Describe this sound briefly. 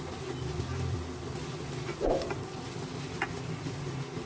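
A silicone spatula stirring shredded chicken and ham as they fry in a stainless steel pot, with a few sharp knocks against the pot.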